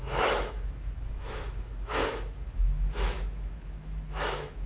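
A man breathing hard from the exertion of holding an abdominal hold, with five short, forceful breaths about one a second.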